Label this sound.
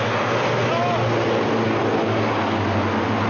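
car engine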